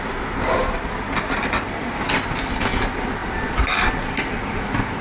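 Metal spoons clinking against steel bowls and a steel serving pan: a few scattered clinks, the loudest about four seconds in.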